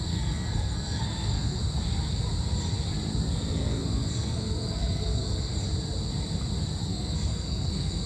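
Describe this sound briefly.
Outdoor evening ambience: a steady, high insect chorus that does not break, over a low background rumble.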